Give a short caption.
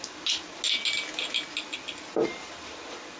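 Scattered light clinks and taps of a kitchen knife, eggshell and glass and ceramic dishes handled on a tabletop as an egg is cracked and emptied into a mixing bowl.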